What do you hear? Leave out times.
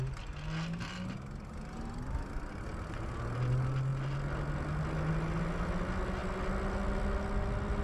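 Lyric Graffiti e-bike's electric motor whining as the bike accelerates.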